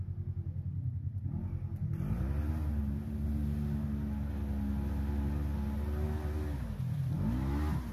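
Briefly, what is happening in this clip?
Side-by-side UTV engine revving hard as it ploughs through a mud hole, with the splash and spray of mud and water.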